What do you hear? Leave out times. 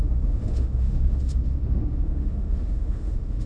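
Nissan Frontier Pro-4X pickup crawling slowly over a rough dirt track, heard from inside the cab. A steady low rumble of engine and drivetrain, with faint scattered light ticks and clicks from the truck and trail.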